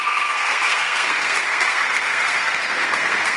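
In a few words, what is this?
applause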